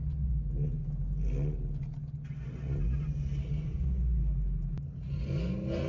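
Car engines rumbling low, with revving that rises in pitch near the end and one sharp exhaust pop about four and a half seconds in.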